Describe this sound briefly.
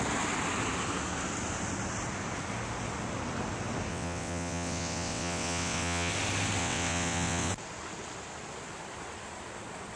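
Floodwater of a swollen river rushing steadily past.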